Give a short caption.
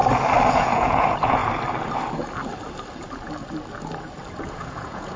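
Underwater sound of a scuba dive heard through a camera housing: a steady muffled rush.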